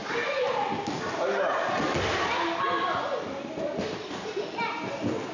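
Men's voices in a large, echoing training hall, with a heavy thud on the wrestling mat a little over one and a half seconds in.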